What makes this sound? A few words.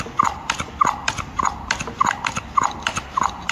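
hand vacuum pump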